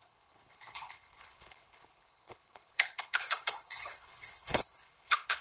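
African grey parrot splashing in its water bowl, dipping and fluttering its wings in the water: a quick run of sharp splashes about three seconds in, then another run near the end.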